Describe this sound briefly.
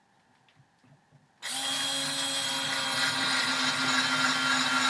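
Handheld cordless drill spinning a bit in a homemade 3D-printed router jig against MDF board.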